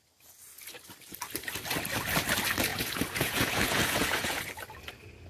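Goose bathing in a shallow plastic wading pool, splashing and sloshing the water. The rapid splashes build about half a second in, are loudest in the middle and die away near the end.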